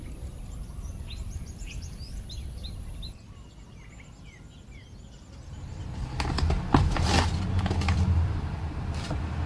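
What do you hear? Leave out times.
Birds chirping over a faint outdoor background.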